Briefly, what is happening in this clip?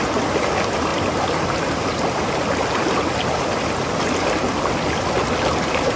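Shallow rocky mountain stream rushing and splashing over stones, a steady dense hiss.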